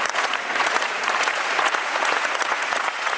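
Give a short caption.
Spectators clapping steadily in a large indoor athletics hall as a pole vaulter sets off on her run-up.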